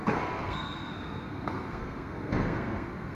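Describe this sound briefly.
Badminton rally.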